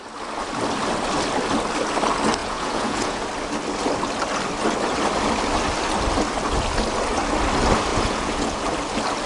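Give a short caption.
Wind buffeting the microphone over water splashing and lapping around a small rowed boat, a steady rushing noise.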